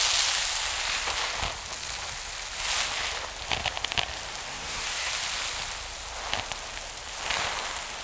Lithuania, Utena, underwater spring (hydrophone)
heres underwater spring, which just fountain in the small river, bubbling sands from the bottom